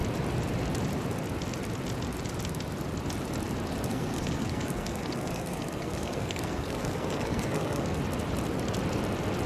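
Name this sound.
noise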